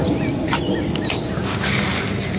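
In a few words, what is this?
ambience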